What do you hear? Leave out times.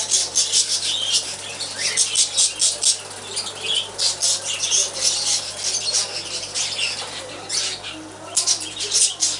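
Many small birds chirping in a dense, rapid chatter, over the steady low hum of an aquarium air pump.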